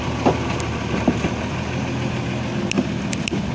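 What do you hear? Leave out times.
Shaktimaan truck's engine running steadily as the truck crawls along a rutted dirt road, with a few short, sharp clicks and knocks scattered through it.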